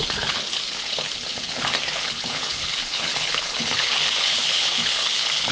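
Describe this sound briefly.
Sea bass fillets sizzling as they fry in oil in a non-stick pan while they are turned over with a spatula.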